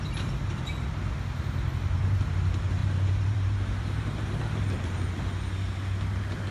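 A heavy engine running steadily with a low drone that swells a little about two seconds in, with a few faint clicks near the start.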